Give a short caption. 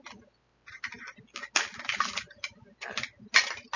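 Thin plastic wrapping crinkling and tearing as a small sealed package is opened by hand, in irregular bursts of crackle with short pauses.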